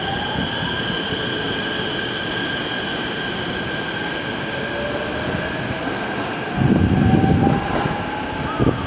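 Keikyu 1000-series electric train pulling out, its traction motors whining with a slowly rising pitch over steady high-pitched squealing. About two-thirds of the way through, a low rumble swells for about a second.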